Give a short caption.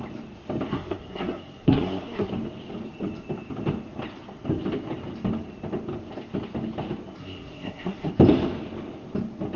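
Fireworks going off across a city: a continuous din of distant bangs and crackling.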